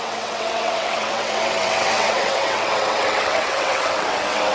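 AutoGyro MTO Sport autogyro flying past, its Rotax flat-four engine and pusher propeller making a steady drone that grows louder over the first second or so as it comes closer, then holds.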